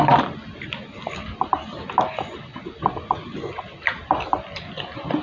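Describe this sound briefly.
Close-up mouth sounds of people eating pieces of mango: chewing, biting and lip smacks as scattered sharp clicks.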